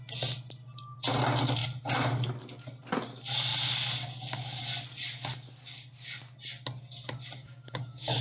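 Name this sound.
plastic wrapping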